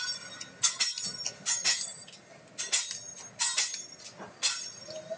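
Teppanyaki chef's metal spatula and knife clinking against each other and the steel griddle: sharp metallic clicks in quick, irregular pairs and clusters.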